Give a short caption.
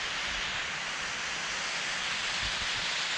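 Steady rushing outdoor noise of wind and a small hillside stream running beside a gravel path.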